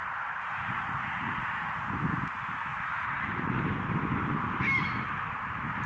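Steady hiss of distant motorway traffic with uneven wind rumble on the microphone, and one brief bird call about five seconds in.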